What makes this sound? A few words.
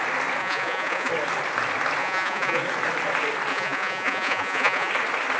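audience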